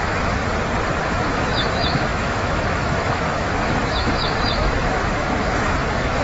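Steady outdoor background hiss, with a small bird chirping in quick groups of two or three high notes, about two seconds in and again around four seconds.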